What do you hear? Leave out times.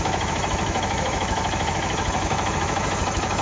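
Bajaj three-wheeler's single-cylinder four-stroke engine idling steadily on CNG (natural gas) fed through its freshly serviced gas regulator.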